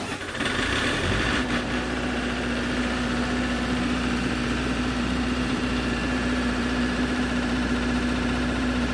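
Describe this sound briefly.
An MEP-803A military generator's diesel engine is started.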